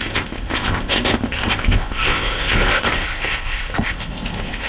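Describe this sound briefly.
Hands pressing thin adhesive craft foam strips into a typewriter's upper body shell: irregular scraping and rustling with small clicks and taps as the shell is handled.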